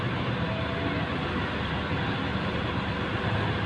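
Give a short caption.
Steady drone of heavy diesel cargo-handling machinery running at a port quay, with a faint steady whine over it.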